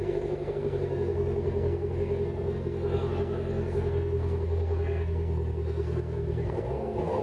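Mitsubishi Lancer Evolution X's turbocharged 2.0-litre four-cylinder (4B11T) idling steadily through a freshly fitted Top Speed Pro1 cat-back exhaust.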